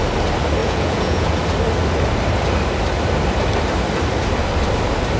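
Steady rushing outdoor noise with an uneven low rumble underneath, holding at one level throughout.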